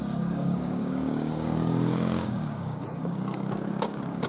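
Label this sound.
vehicle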